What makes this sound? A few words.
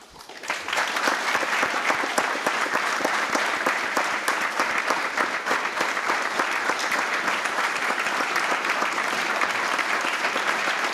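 applause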